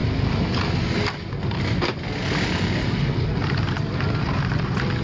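Plastic blister packs of diecast toy cars clicking and rustling against each other and the cardboard box as a hand rummages through them, with a burst of rustling about halfway through, over a steady low rumble.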